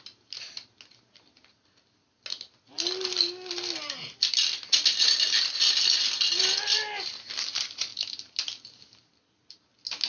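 Small plastic toy bricks clattering and rattling as hands rummage through a loose pile of them, sparse clicks at first and then a dense run of clatter from about two and a half seconds in until near the end. A child's wordless vocal sounds come in briefly twice over the clatter.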